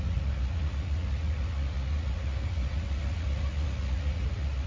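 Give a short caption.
Double-decker bus engine rumbling low, heard from inside the bus as it slows and stands idling.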